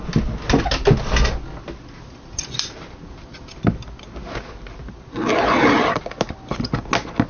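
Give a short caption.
Plastic shrink wrap being torn and crinkled off a sealed cardboard trading-card box.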